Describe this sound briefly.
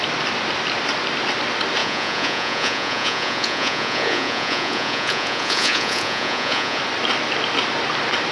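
Close-up chewing of unripe banana eaten with its peel.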